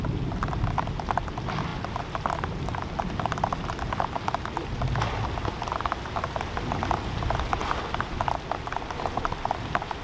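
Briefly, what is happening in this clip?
Steady patter of rain falling on a pond's surface and the surrounding leaves, a dense crackle of drops, with low sloshing swells as someone wades through the muddy water.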